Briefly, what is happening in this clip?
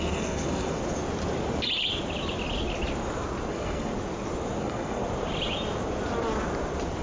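Forest ambience.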